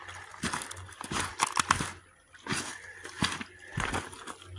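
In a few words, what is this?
footsteps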